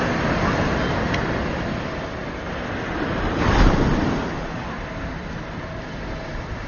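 Small waves breaking and washing up a beach: a steady surf wash that swells to its loudest about three and a half seconds in, then eases off.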